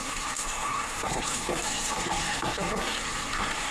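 Beaten egg frying in hot oil in a nonstick pan, with a steady sizzle. A few short clicks come through the middle.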